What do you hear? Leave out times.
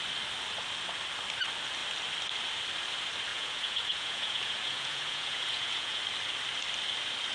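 Bald eagles at the nest giving scattered short, high chirps over a steady hiss.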